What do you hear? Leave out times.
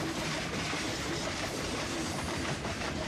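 Loaded freight wagons rolling past close by at speed: a steady, loud rolling noise of steel wheels on rails, with a continual clicking as the wheels cross the rail joints.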